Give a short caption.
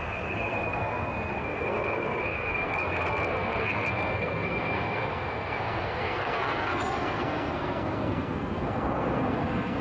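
Boeing C-17 Globemaster III's four Pratt & Whitney F117 turbofan engines, loud in a low flying-display pass.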